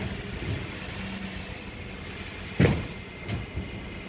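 Waste collection truck working in the street: its engine running steadily, with three loud bangs, one at the start, one about three seconds in and one just before the end.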